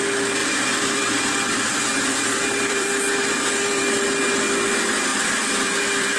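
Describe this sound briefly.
BlackBoxVac Hurricane vacuum hold-down pump running steadily under a CNC router table: a constant rushing of air with a steady whine.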